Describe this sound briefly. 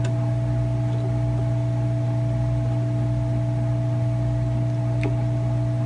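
A steady low electrical hum from running bench equipment, with a few faint ticks scattered through it.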